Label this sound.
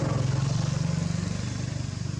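vehicle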